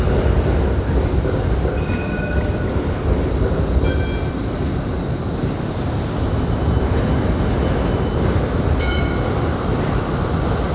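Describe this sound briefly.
Electric trams running on street track: a steady low rumble of wheels on rail, with a few short high-pitched squeals or rings now and then as a tram draws in close.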